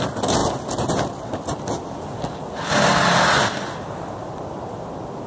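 A single short breathy huff close to the microphone, about three seconds in, after some faint rustling and handling clicks.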